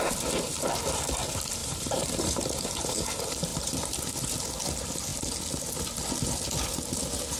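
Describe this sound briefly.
Live experimental noise performance.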